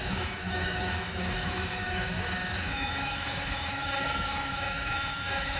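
Live rock band playing a steady, noisy drone of amplified guitar and held tones through the PA, with no clear beat.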